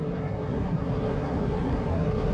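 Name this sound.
drone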